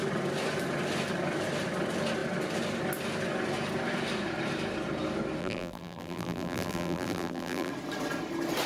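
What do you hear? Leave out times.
Two-roll rubber mill running, its steel rollers and open gear drive making a steady, dense mechanical clatter as the gasket compound is worked between the rolls.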